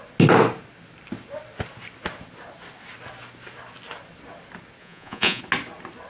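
Plastic parts of a cordless drill being handled and fitted together: one loud knock just under half a second in, scattered faint ticks, and two sharp clicks close together near the end as the trigger switch module is pressed into the housing.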